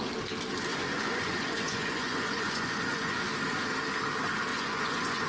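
Bathtub faucet running, water pouring into the tub and washing across the floor down the open drain: a steady rushing that starts suddenly. The water flushes leftover debris down a drain just cleared of a hair clog, and keeps draining freely.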